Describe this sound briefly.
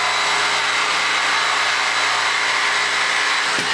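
Corded jigsaw running and cutting curves in a walnut board.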